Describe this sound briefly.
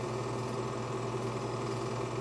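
Film projector running steadily: a constant mechanical whir and fine rapid clatter of the motor and film transport, with a steady hum underneath.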